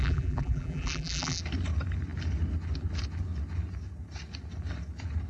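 Paper ballot slips rustling and scratching as they are written on and folded by hand: scattered short, soft rustles over a low steady hum.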